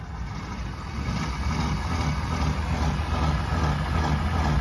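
Electric drive motor and gearbox of an RC lawn mower spinning a freshly mounted snowblower wheel off the ground, a steady low hum with a faint whine. It grows louder over the first couple of seconds as the wheel is sped up, then holds steady.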